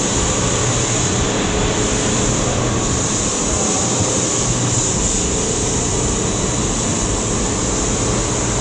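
Industrial machine running steadily: a fan-like whir with a high hiss and a low hum, unchanging throughout.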